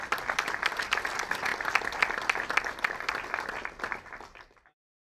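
Audience applauding, a dense patter of many hands clapping that fades and cuts off about four and a half seconds in.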